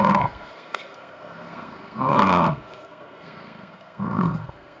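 Highland cow mooing in three short calls about two seconds apart, the last one shorter and quieter.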